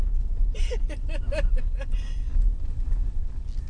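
Chevrolet Colorado ZR2 pickup driving over a dirt course, heard from inside the cab: a steady low rumble of engine and running gear. A short burst of laughter about a second in.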